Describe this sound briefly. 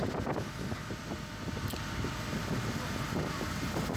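Strong wind blowing across the microphone, a rough low rumble that rises and falls in gusts.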